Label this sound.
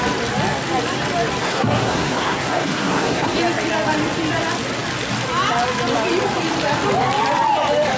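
hot spring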